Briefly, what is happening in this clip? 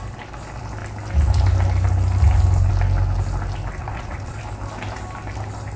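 Milk sauce simmering in a frying pan with a soft bubbling crackle, as cream is poured in and scraped from a glass bowl with a silicone spatula.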